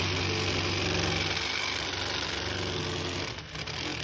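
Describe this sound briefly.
Cordless drill boring a hole into red brick with a long masonry bit. It runs in several short bursts with pauses.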